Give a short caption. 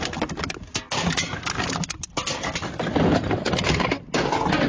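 Aluminium drink cans, plastic bottles and cartons clattering and scraping against each other and a plastic recycling bin as a gloved hand rummages through them: a constant, irregular stream of knocks and rattles.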